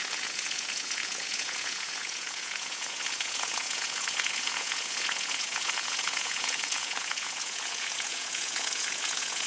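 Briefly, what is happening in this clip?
Spring-fed waterfall of many thin streams falling from a mossy rock overhang, its drops pattering like heavy rain: a steady, high hiss.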